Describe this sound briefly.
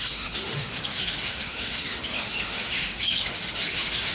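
Many budgerigars chattering together: a dense, unbroken stream of overlapping high chirps.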